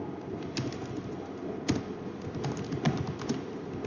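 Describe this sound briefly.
Computer keyboard being typed on: irregular key clicks.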